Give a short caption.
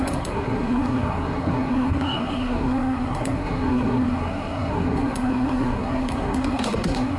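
Clicking of a computer mouse and keyboard: scattered light clicks.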